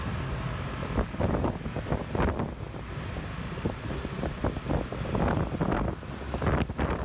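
Wind buffeting the microphone of a moving motorcycle in irregular gusts, over a low road and engine rumble.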